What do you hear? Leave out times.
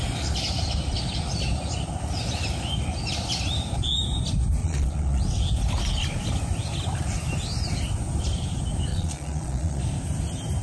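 Shallow water splashing and trickling as a man wades through a flooded paddy and pulls a long hooped ring net through it, with birds chirping throughout.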